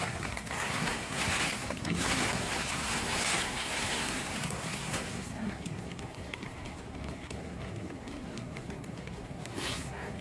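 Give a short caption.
Plastic bags, plastic film and cardboard rustling and crinkling in irregular bursts as someone rummages through a dumpster.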